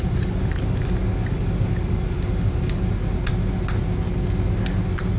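Scattered light clicks and taps of a plastic fuse holder being handled and pushed into a power entry module, over a steady low background hum.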